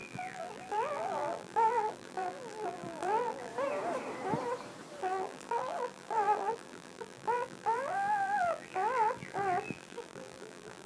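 Litter of newborn deerhound puppies squeaking and whimpering while they nurse: many short, high, wavering cries, often overlapping one another.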